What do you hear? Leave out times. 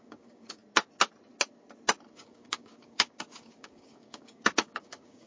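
Oak joinery parts knocking together as they are fitted by hand: a scattering of sharp wooden knocks.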